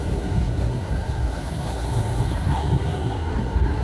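Electric commuter train moving slowly along the platform: a steady rumble of wheels and running gear, with a motor whine coming in near the end.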